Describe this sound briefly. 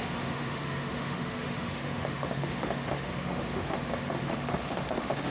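Kitchen cooking sounds: a steady hum under a sizzling or watery hiss, with scattered knocks and clinks of utensils, changing abruptly several times.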